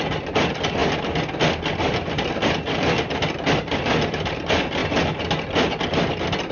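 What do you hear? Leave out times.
Mill's mechanical chili-pounding machine: a row of pestles stamping into wells of red pepper powder, a fast, continuous rhythm of knocks over a steady motor hum, like a train running.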